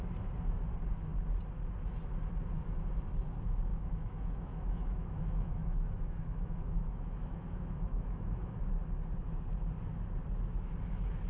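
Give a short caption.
Cabin noise of a Mercedes EQE SUV 350 4Matic electric SUV cruising at city speeds.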